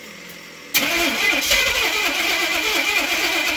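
A vehicle's engine, sitting unused for about a year, being started and running, coming in suddenly about half a second in and lasting about three seconds.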